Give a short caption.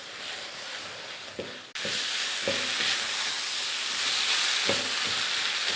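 Shredded-chicken stuffing sizzling in a nonstick pan over a low flame while a wooden spatula stirs and scrapes through it, with soft knocks of the spatula against the pan; the sizzle is its remaining liquid cooking off as it dries.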